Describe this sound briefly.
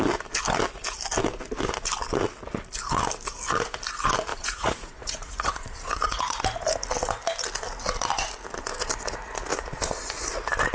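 Clear, hard ice cubes being bitten and chewed, picked up close by a clip-on microphone: a rapid, irregular run of sharp crunches and cracks as the ice breaks between the teeth.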